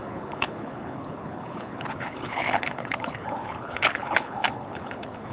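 Handling noises from a metal Altoids tin and a woven paracord case: scattered sharp clicks and short rustles as the tin is handled and fitted into the case, with the loudest click near the end, over a steady background hiss.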